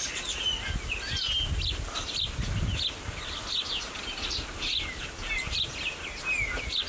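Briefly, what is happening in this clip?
Birds chirping almost without pause, many short quick high calls, over faint scattered knocks and a few low thuds from hands working mud onto the wall.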